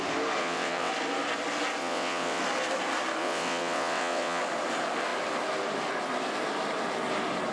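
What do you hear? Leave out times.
A field of Outlaw Super Late Model stock cars racing on a paved oval: a loud, steady, layered drone of many V8 engines with pitches rising and falling as cars pass.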